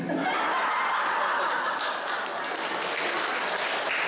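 Audience laughing, with some scattered clapping.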